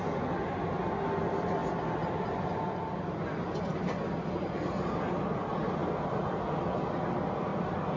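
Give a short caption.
Model railway diesel shunting locomotive running steadily along the layout with a train of freight wagons.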